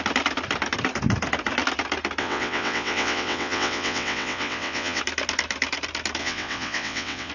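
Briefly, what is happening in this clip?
Hand-pushed rotary jab planter sowing groundnut.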